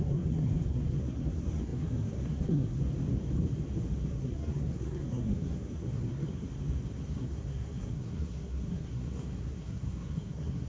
Sound effects > Natural elements and explosions
THUN-Samsung Galaxy Smartphone, CU Thunder, Big, Loud, Boom, Rumble, Or Distant Cannons Nicholas Judy TDC
A big and loud thunder rumble and boom. Also sounds like cannons firing in distance.
big, fire, thunder, cannons, rumble, loud, Phone-recording